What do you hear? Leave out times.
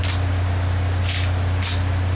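Steady low electrical hum with a handful of brief, sharp rustles as an elastic ACE bandage is wrapped over a fiberglass arm splint.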